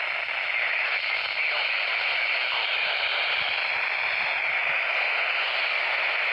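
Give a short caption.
Steady static hiss from a Midland handheld weather radio's speaker as it struggles to receive a weak NOAA Weather Radio station.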